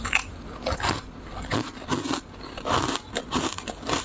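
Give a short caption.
Bites and chewing of refrozen foam ice: a dense run of short, sharp crunches that goes on without pause.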